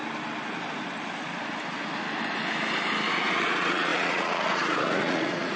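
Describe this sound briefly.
A passing engine.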